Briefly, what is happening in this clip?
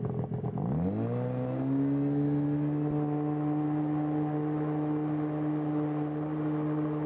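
Tohatsu M50D2S two-stroke outboard with a water-jet unit running under way.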